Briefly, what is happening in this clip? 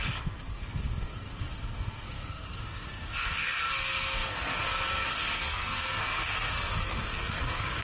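Electric whine of a dual-motor RC speed-run car's brushless motors as it drives along the road.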